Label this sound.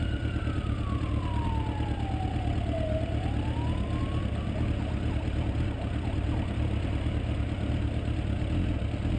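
motorcycle engine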